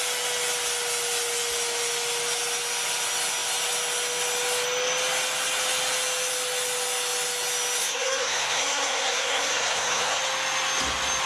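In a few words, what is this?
angle grinder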